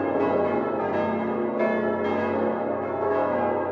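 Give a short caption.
Full peal of the Domtoren's swinging church bells, all bells rung together by hand by ringers and heard from inside the bell chamber. Dense, overlapping clangs follow one another without a break over a steady low ringing tone.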